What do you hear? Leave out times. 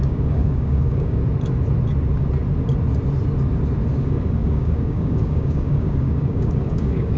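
Steady in-cabin drone of a Bombardier CRJ1000 in the climb after take-off: the rear-mounted turbofan engines and the airflow over the fuselage heard from inside, a constant low rumble.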